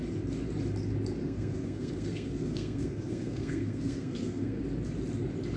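Tap water running steadily into a sink and splashing over a wet cat being washed, with small splashes and drips throughout.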